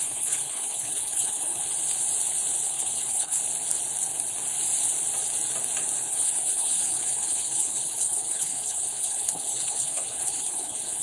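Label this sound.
frying food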